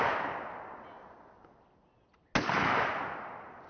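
Break-action shotgun shots outdoors: the echo of one blast trails off, then a second sharp blast comes about two and a half seconds in and rolls away in a long echo.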